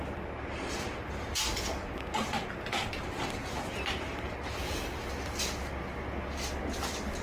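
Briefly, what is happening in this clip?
Scattered light knocks and taps over a low room hum.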